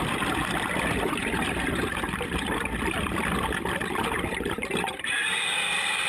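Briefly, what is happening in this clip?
A scuba diver breathing through a regulator underwater.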